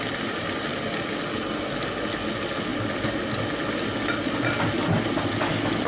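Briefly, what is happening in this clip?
Chicken and vegetables sizzling in a pot as they are stirred with a spatula.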